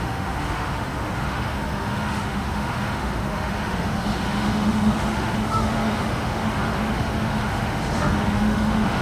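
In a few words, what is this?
goose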